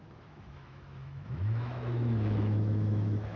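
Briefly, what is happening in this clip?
Sea-Doo RXT's supercharged Rotax engine under throttle on the water.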